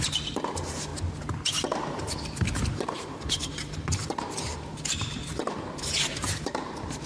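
Tennis rally on an indoor hard court: a string of sharp knocks from racket strikes and ball bounces, about one every half second to second, with brief squeaks from players' shoes.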